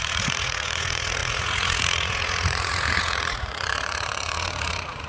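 ATV engine running steadily with a low hum, along with a broad hiss that drops away near the end.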